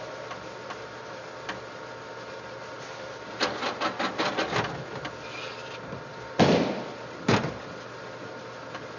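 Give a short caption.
Bowling alley ambience over the steady hum of the lane machinery and ball return.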